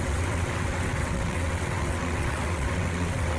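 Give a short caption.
Spray-gun painting in a spray booth: a steady rush of air with a strong low rumble and the high hiss of the spray gun atomizing paint.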